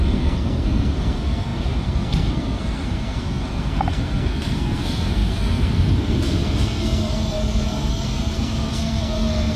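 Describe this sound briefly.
A Pierce Velocity fire engine and a Ford F-550 ambulance idling in the station bays, a steady low rumble.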